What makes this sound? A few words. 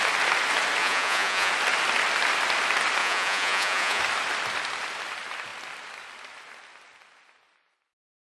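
applause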